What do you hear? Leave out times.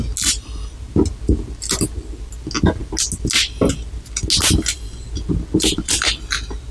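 Small hand tools and phone parts handled during smartphone disassembly: irregular light clicks and taps with short crinkly scrapes, as the Xiaomi Poco F6's battery is pried off with its pull pouch.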